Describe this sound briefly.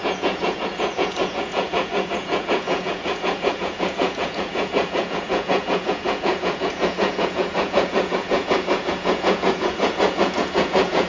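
Steam locomotive working steadily.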